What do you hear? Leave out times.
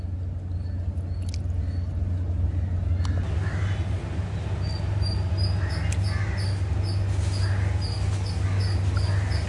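Outdoor ambience.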